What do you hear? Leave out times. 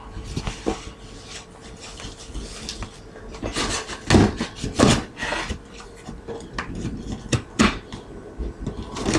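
A cardboard shipping box being cut open and its flaps handled.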